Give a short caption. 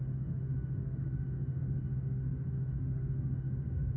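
Cabin noise of a Boeing 737-900 taxiing, its CFM56-7B engines at idle.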